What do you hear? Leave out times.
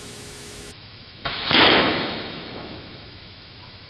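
A straw dart blown through a long pipe hitting a hanging sheet of newspaper.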